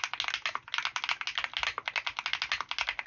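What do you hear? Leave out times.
Fast, continuous typing on an Owlab Mr.Suit mechanical keyboard with Krytox-lubed KTT FBB F1 switches, GMK Serenity keycaps and EPT plate foam: a dense stream of keystroke clacks.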